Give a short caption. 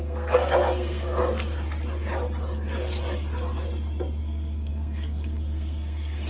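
Wooden spoon stirring a thickening butter-and-flour roux with chicken broth in a skillet: soft, faint wet sloshing and scraping.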